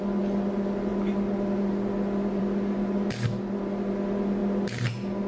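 Tombstone-style AC transformer arc welder humming steadily while switched on, set to about 120 amps. Two short sharp clicks, about three and a half and five seconds in, as the carbon rods in the stinger and ground clamp are handled.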